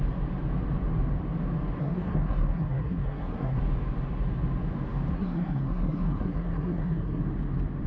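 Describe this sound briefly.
Steady road noise of a car driving, heard from inside the cabin: low engine and tyre rumble with tyre hiss above it.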